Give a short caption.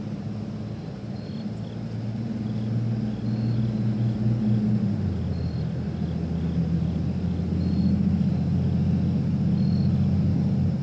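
Outdoor background.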